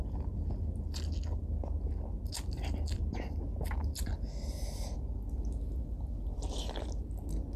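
A person slurping white noodles from a bowl of bakso soup and chewing, with short wet mouth clicks throughout. There are two longer sucking slurps about four and a half and six and a half seconds in, over a steady low hum.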